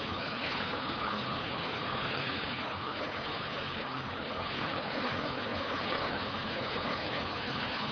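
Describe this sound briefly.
Midget race cars' small engines running at high revs as the cars circle the oval.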